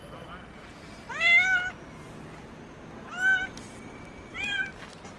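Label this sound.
cat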